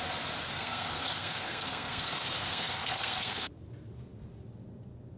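Overhead rainfall shower running, water pouring down in a steady spray; it cuts off abruptly a little under three and a half seconds in, leaving only a quiet low room hum.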